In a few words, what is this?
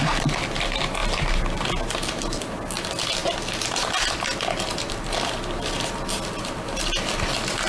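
card pack wrapper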